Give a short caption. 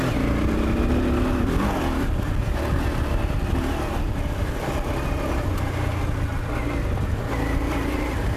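Honda Africa Twin's V-twin engine under load on a steep dirt climb, its revs rising and falling again and again as it is ridden uphill. The bike has ignition trouble that leaves it short of power and response, which the owner hopes is just worn spark plugs.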